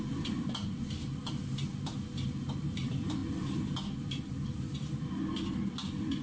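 Metal wok ladle scraping and knocking against a carbon-steel wok in irregular strokes, about two a second, while stir-frying pork slices with aromatics in oil. Under it runs the steady low roar of a gas wok burner.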